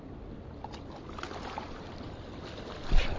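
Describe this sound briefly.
Steady rush of river water below a spillway.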